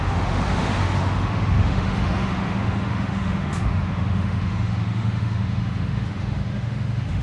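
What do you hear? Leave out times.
City street traffic.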